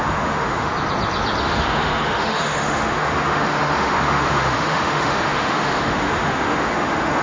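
Outdoor background ambience: a steady low rumble, a low hum between about one and a half and four and a half seconds in, and a few faint, high bird chirps and a short trill.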